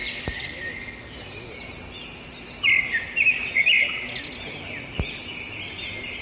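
Birds calling: a run of quick, repeated arching chirps, then a cluster of louder, sharper chirps about two and a half seconds in.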